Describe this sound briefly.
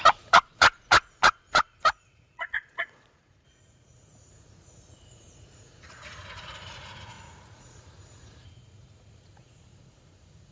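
Wild turkey calling: a fast run of about nine loud, evenly spaced notes.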